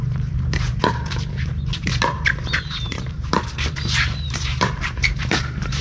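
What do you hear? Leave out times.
Pickleball rally.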